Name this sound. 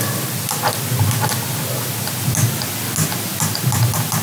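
laptop clicks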